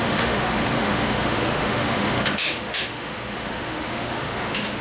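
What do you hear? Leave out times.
Torque wrench clicking on the head bolts of a Ford 460 big-block as each bolt reaches its set torque of 140.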